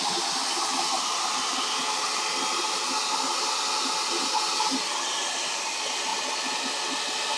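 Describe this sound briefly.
Handheld hair dryer running steadily as hair is dried, its sound changing in character a few times as it is moved about.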